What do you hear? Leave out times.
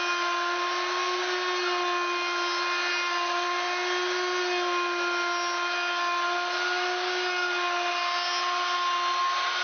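Router motor on a homemade copy milling machine running steadily with a high whine, its bit hissing as it shaves a wooden lure blank.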